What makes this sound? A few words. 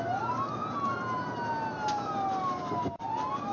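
police siren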